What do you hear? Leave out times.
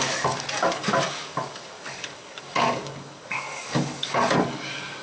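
Metal parts clinking and knocking as a steel pedal-assembly bracket is handled and fitted against a car's firewall.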